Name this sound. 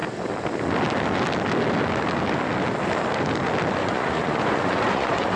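wind noise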